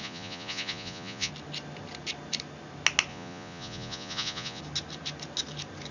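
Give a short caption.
A thin metal pick scraping pressed eyeshadow out of the pans of a plastic palette, crumbling the powder: dry scratching in irregular spells, with many small sharp clicks.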